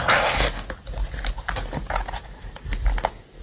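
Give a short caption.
Foil booster packs crinkling and rustling as hands handle them in an opened cardboard booster box, with scattered light taps and knocks.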